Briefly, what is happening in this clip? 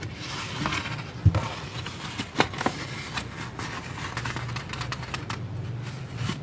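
A 14 cm square of origami paper being handled and folded by hand: faint, irregular crisp rustles and crackles as the sheet is lifted and turned, and rubbing as fingers press along the creases.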